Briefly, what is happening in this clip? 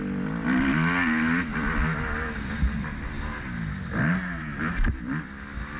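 Motorcycle engine being ridden hard, its pitch repeatedly climbing and dropping as the throttle opens and closes, over a constant low rumble.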